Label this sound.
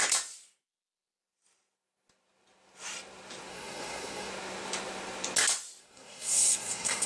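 nail gun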